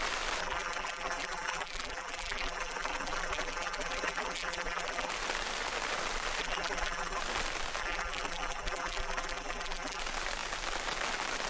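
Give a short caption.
Heavy rain pouring down.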